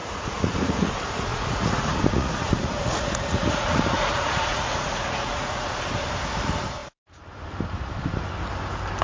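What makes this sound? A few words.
outdoor ambience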